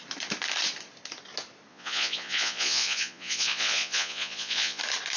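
Crinkling and rustling of a foil packet being handled and opened by hand, in irregular bursts.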